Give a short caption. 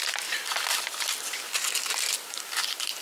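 Dry bark being peeled and torn by hand off a dead standing birch: a run of irregular crackles and short tearing rasps.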